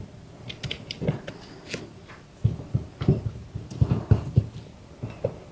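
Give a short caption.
A spatula stirring and knocking in a bowl, mixing a thick powdered-sugar and lemon glaze: irregular light knocks and clicks throughout.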